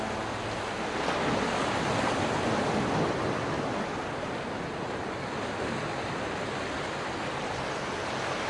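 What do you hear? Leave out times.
Ocean surf washing in a steady, even hiss.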